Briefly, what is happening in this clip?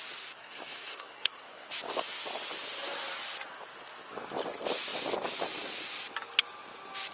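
Garden hose spray nozzle hissing as water sprays onto radishes and leaves in a galvanized metal tub, in repeated bursts that start and stop abruptly, with splashes and small knocks in the tub.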